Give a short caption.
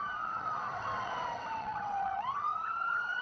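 Sirens of emergency vehicles driving past in procession, several wailing at once with slow rising and falling pitch sweeps that overlap.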